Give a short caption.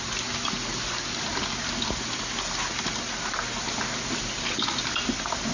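Five-week-old Labrador puppies eating from a shared metal food dish: scattered light clicks and taps against the bowl.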